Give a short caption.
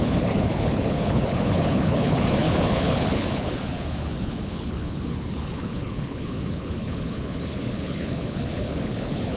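Ocean surf, a steady rushing noise of waves.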